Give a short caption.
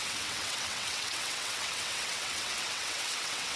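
Steady rain pattering on garden foliage and a wet flagstone patio.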